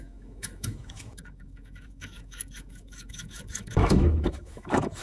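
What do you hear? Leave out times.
Irregular clicks, rattles and rubbing from hand work on bicycle drivetrain parts, including the steel cogs of a bicycle cassette clinking as they are fitted onto the rear hub.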